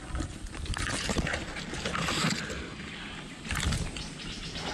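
Irregular rustling with sharp clicks and snaps, the loudest cluster about three and a half seconds in.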